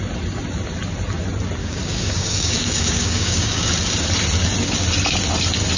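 Flour-coated stuffed pomfret shallow-frying in hot oil on a flat tawa: a steady sizzle that grows louder about two seconds in. A metal spatula scrapes lightly under the fish near the end.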